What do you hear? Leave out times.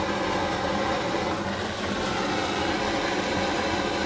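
Gas blowtorch flame burning with a steady roaring hiss.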